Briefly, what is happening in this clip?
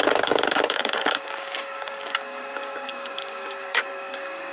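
Wooden pestle pounding and bruising salad ingredients in a clay mortar, with a bamboo spatula scraping the sides.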